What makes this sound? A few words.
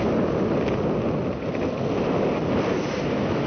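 wind noise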